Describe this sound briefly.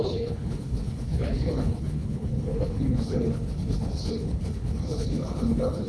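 Coloured pencil scratching across paper in short shading strokes, with faint voices in the background.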